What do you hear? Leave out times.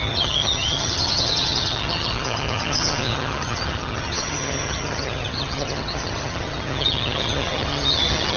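Small songbirds chirping and singing in repeated short phrases, over outdoor background noise.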